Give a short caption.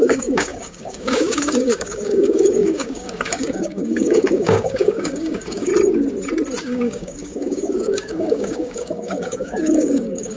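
Domestic pigeons cooing steadily in a wooden loft box, a continuous low warbling coo.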